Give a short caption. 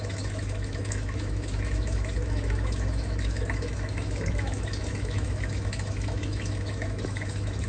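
Water running and bubbling steadily in an aquarium over a constant low hum from the tank's pump.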